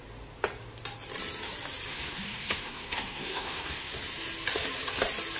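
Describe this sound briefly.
Minced mutton with garlic and ginger paste sizzling in hot oil in a pressure cooker, stirred with a metal slotted spoon that clicks against the pot now and then.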